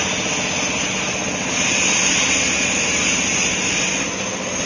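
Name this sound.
grinding machine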